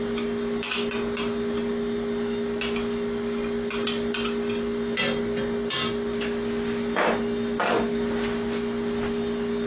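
A table knife clinks and scrapes against a small dish and a cast-iron skillet as butter is knocked off into the pan: about ten sharp clicks, the loudest in the second half. A steady electrical hum runs underneath.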